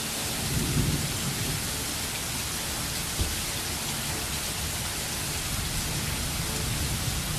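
Steady rain, an even hiss, with a low rumble of thunder about half a second in and a single short tap about three seconds in.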